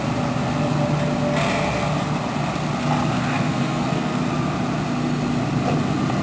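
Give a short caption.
Toyota 4Runner's engine running steadily at low revs as the truck crawls slowly over a rock ledge.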